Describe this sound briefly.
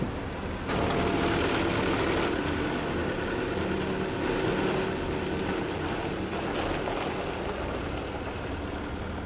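Sharp clicks and knocks from a machine's cab controls.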